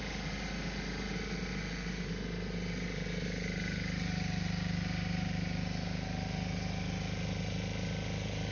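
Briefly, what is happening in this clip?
Lombardini 8 hp single-cylinder engine of a Valpadana walk-behind tiller, running steadily at idle.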